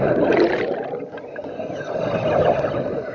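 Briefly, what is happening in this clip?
Underwater sound picked up by a submerged camera: swells of rushing air bubbles from a diver over a steady drone.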